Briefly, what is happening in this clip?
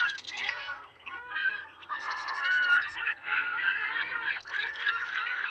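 A flock of birds calling over each other.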